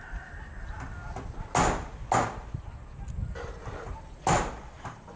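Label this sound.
hammering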